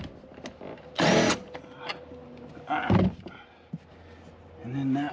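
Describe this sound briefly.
Car interior trim being handled.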